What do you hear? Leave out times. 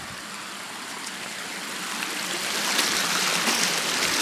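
Creek water spilling over a low rock ledge in a thin cascade.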